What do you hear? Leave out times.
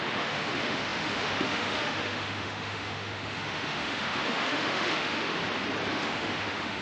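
Surf washing onto a sandy beach.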